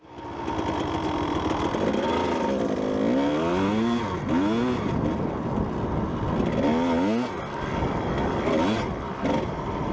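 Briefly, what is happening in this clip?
Kawasaki KDX220's two-stroke single-cylinder engine running under load as the dirt bike is ridden along a trail, its pitch rising and falling again and again with the throttle, heard close from on the bike.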